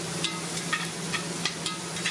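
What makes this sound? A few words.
sautéing vegetables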